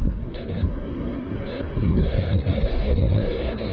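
Distant autocross car's engine revving in short bursts, coming on and off throttle, with wind buffeting the microphone underneath.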